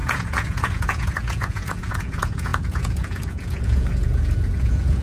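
Passengers clapping inside an airliner cabin after a safe emergency landing, the applause dying away about three seconds in. Beneath it runs the steady low rumble of the Boeing 737-800 on the ground, growing a little louder near the end.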